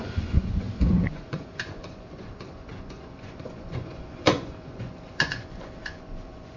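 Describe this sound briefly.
Scattered clicks, knocks and handling clatter as a dishwasher kick plate is held in place and its screws are tightened.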